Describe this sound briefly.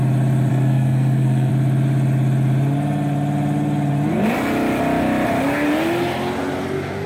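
Dodge Dart drag car's engine running with an uneven, lumpy idle.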